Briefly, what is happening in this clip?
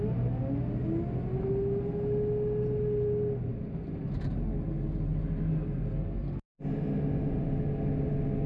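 Snowplow vehicle's engine running.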